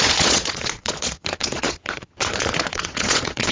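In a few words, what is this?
packaging bag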